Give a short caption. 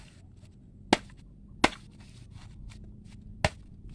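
Machete chopping into a coconut's fibrous husk.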